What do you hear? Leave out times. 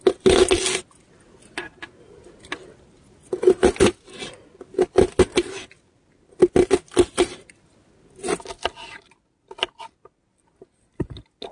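A small knife slicing and chopping a red onion on a wooden cutting board: irregular sharp taps of the blade against the board, in short clusters with pauses between them.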